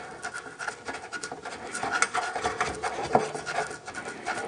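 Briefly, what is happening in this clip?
Small metal-on-metal scraping and clicking as a nut is worked on by hand at the combustion fan motor mount inside an RV furnace's sheet-metal housing, with fingers rubbing against the metal.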